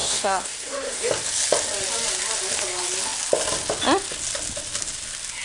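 Food sizzling and frying in a pan on a gas stove while a wooden spoon stirs it, knocking against the pan several times.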